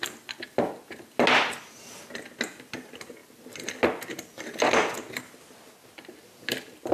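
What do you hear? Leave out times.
Threaded steel rods, barrel nuts and a wooden clamp jaw being fitted together by hand: scattered metal clicks and wooden knocks against the workbench.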